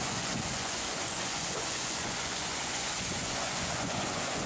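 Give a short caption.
Wind buffeting the microphone over the rush of sea water and wake along a sailboat's hull under way in rough open sea, a steady noise that swells and eases.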